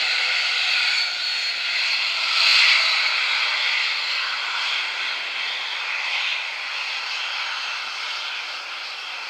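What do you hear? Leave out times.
Four turbofan engines of a Boeing 747-400 at takeoff thrust during lift-off and initial climb.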